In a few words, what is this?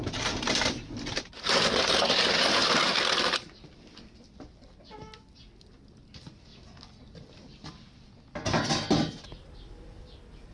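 aluminium foil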